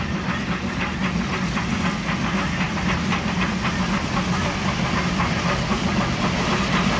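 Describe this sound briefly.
Baldwin 2-8-2 steam locomotive and its passenger train passing close.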